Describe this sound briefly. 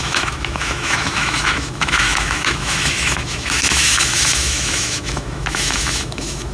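A sheet of paper being handled and folded by hand: soft crinkling rustles and scattered sharp ticks as creases are pressed down.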